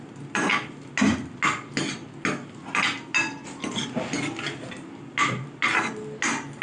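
A steel ladle clinking and scraping against a metal pan while it stirs cashews and raisins in ghee. The clinks are sharp and irregular, about two a second, with a short lull about halfway through.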